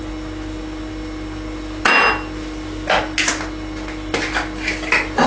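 A sharp metallic knock, then a run of clinks and knocks as a glass pot lid is handled and set onto a stainless steel pot, the loudest clink near the end as the lid goes on.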